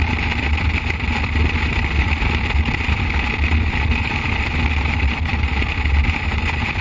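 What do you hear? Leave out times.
Motorcycle engine running steadily at highway cruising speed, with a low, even rumble and a constant rush of wind and road noise.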